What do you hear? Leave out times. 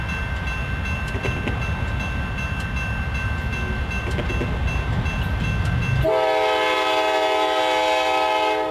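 Norfolk Southern GE C44-9W diesel locomotive's air horn sounding the grade-crossing signal: long, long, short, long, as the train approaches and passes. Under the horn.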